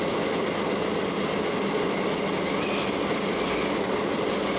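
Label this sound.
diesel locomotive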